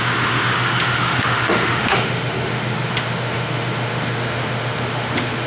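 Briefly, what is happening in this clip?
HMI model 645 precision screen printer and its single stack loader running automatically: a steady machine hum with clicks, knocks and short hisses that fall in pitch.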